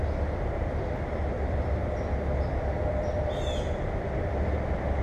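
Steady low rumble and hiss, with one short bird chirp a little past halfway and a few faint high chirps.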